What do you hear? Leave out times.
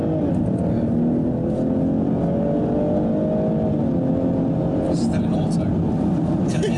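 BMW M240i's turbocharged 3.0-litre straight-six accelerating hard from a standstill, its pitch climbing and dropping back at each upshift. Later the engine settles to a steadier note that rises and falls gently as the car drives on.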